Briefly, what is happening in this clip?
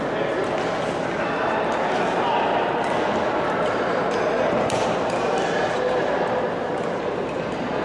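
Badminton rally: repeated sharp racket strikes on the shuttlecock, irregularly spaced, over a steady babble of many voices echoing in a large sports hall.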